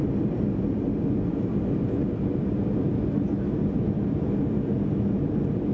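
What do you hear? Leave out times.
Steady drone of an Airbus A320's engine and airflow heard inside the cabin beside the engine as the airliner descends on approach to land.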